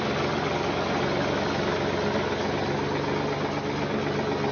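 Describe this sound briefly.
Tractor engine running steadily under load, a deep even drone with a faint knocking rhythm.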